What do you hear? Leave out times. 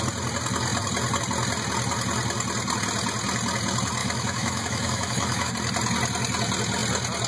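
1950 Ford flathead V8 running through open Sanderson headers with no mufflers, on its first run after ten years laid up, with fresh head gaskets and a rebuilt carburettor. It idles steadily.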